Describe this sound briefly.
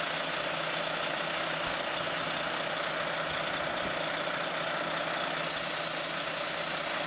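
Volvo FM truck's diesel engine idling steadily, with an even, unchanging running note.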